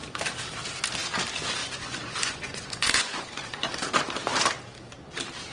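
Plastic packaging and soft white wrapping crinkling and rustling as a plastic headlight bezel is pulled out of it, with a louder burst of crinkling about three seconds in.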